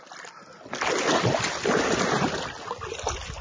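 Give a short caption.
Shallow water splashing and sloshing as a largemouth bass is held in the water by a gloved hand and released.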